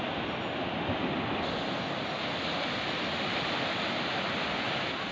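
Sea surf breaking and washing up a sandy beach, a steady rush of waves.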